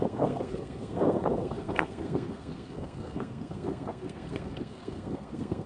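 Wind buffeting the microphone of a smartphone carried on a moving bicycle, an uneven gusty rumble. A brief high squeak comes about two seconds in.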